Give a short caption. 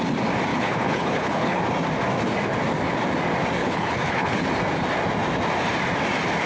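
Shatabdi Express LHB passenger coaches passing at speed beside the platform: a steady, loud rush of wheel-on-rail noise with the clickety-clack of the wheels over the rail joints.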